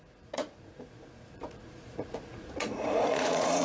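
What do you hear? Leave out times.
A plastic bag of popcorn kernels crinkling and rustling as it is handled.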